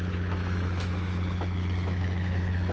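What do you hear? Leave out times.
A passenger train rolling past, its wheels clicking over the rail joints, with the steady drone of trailing diesel locomotive engines growing louder and dropping in pitch as they pass.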